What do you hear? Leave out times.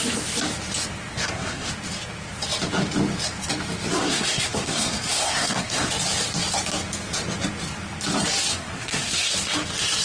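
A bone folder rubbed along the score lines of heavy cardstock, creasing the folds, with the card scraping and sliding on the table as the flaps are turned. Short, irregular rubbing strokes.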